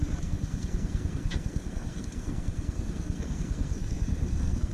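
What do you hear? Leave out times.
Wind buffeting the microphone on an open boat, a steady low fluctuating rumble.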